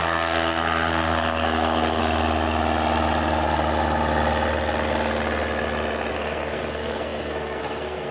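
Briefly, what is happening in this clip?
Cessna 172S Skyhawk SP's four-cylinder Lycoming IO-360 engine and propeller running at takeoff power as the plane climbs out.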